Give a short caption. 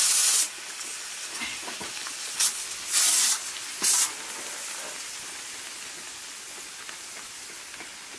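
Loud hissing in bursts with sharp starts and stops.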